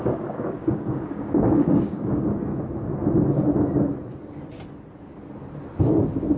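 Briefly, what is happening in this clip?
Thunder rolling in several long rumbling swells.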